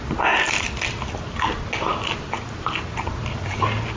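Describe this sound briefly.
Crisp batter-fried tikka prawns being bitten and chewed close to the microphone, with repeated crunches and crackles throughout.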